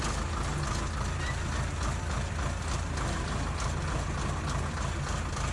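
Tractor diesel engine running steadily, a deep even drone with no change in speed.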